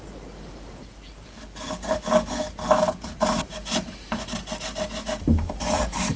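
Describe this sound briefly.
A marker scratching over a wooden handle block in short strokes, tracing the outline of a knife part.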